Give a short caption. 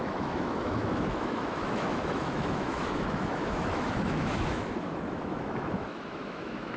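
Rushing, churning river water around the bow of an inflatable kayak running a riffle over a block ramp, with wind noise on the microphone.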